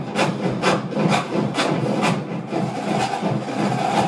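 Marching drumline percussion played over home-theatre speakers: crisp drum strokes about twice a second over a steady low drum rumble.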